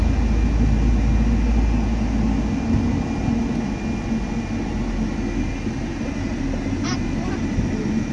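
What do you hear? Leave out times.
Steady low engine and road rumble of a bus heard from inside the cabin while it drives along a highway.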